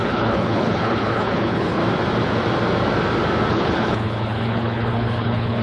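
Steady rushing background noise. About three and a half seconds in it turns duller and a low steady hum comes in.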